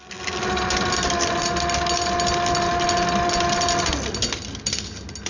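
Reel of film turning on a motorised film table: a steady motor hum with rapid clicking and chattering. Near the end the hum drops in pitch and dies away as the reel slows, leaving scattered clicks.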